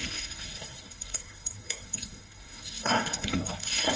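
Glass bowl and stainless steel colander handled in a steel sink as soaked harusame noodles are tipped from the bowl into the colander: a few small clinks, then one sharp clank about three seconds in, followed by water draining.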